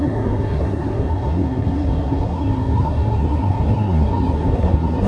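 Kawasaki C151 metro train running through an underground tunnel, heard from inside the car: a steady low rumble of wheels on rail with a steady whine on top.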